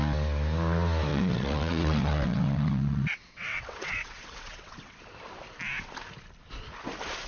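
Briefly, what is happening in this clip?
Honda CRF150R dirt bike's single-cylinder four-stroke engine revving.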